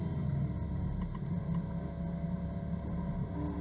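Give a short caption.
Corvette GT2 race car's V8 engine heard from inside the cabin, accelerating hard and running up through the gears with repeated rising sweeps and drops in pitch.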